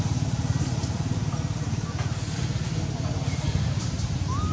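A small engine idling, a steady low throb of fast, even pulses. Near the end a short high squeak rises briefly.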